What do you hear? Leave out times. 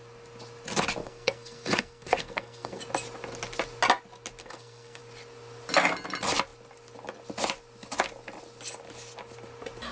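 Kitchen knife chopping Korean winter radish into small cubes on a plastic cutting board.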